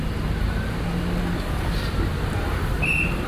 Sec., Dunhua S. Rd., Da’an Dist. - Outside shopping mall
Outside shopping mall, Taxi call area
Sony PCM D50+ Soundman OKM II